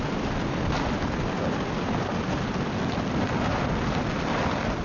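Large plastic sheet rustling and crinkling as it is pulled and spread by hand, over a steady hiss, with a few sharper crackles and the loudest one a little past the middle.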